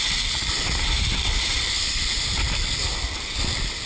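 Footsteps scuffing and sliding on loose rocky scree down a steep slope, with irregular low thuds and clothing rubbing over the body-worn camera.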